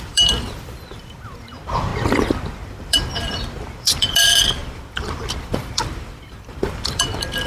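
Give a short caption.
A metal spoon clinking against a white ceramic bowl of congee: a series of short, sharp ringing clinks at irregular intervals.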